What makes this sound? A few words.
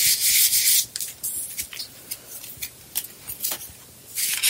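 sponge stenciling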